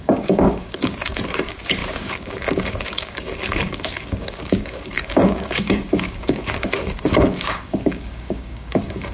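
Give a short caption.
A silicone spatula stirs sticky blue glitter slime as the glue thickens with activator.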